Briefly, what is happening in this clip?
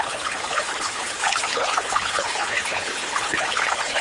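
Steady trickling, crackling background of running water.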